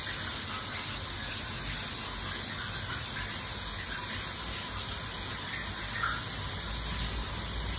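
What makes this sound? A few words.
shower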